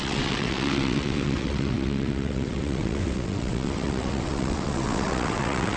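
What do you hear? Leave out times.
Ocean surf washing up the sand, swelling and easing as waves come in, with wind rumbling on the microphone.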